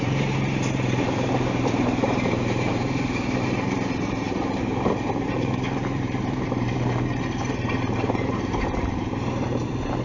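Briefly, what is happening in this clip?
A small vehicle engine running steadily as it drives over a rough dirt yard, with frequent rattles and clatter over the drone.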